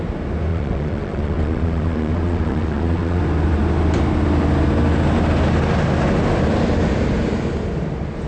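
Heritage passenger carriages rolling slowly past, wheels running on the rails with a steady low hum. The noise swells about halfway through and eases near the end, with a single sharp click about four seconds in.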